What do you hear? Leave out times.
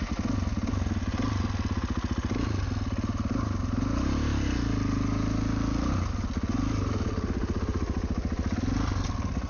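A 450 four-stroke enduro motorcycle engine running close to the microphone, the engine revs rising and falling continually as the bike is ridden over rocks.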